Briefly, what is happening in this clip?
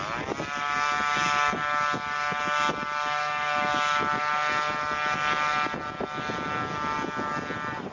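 A small aircraft engine droning.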